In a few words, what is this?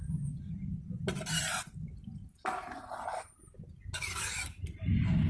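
ladle stirring pot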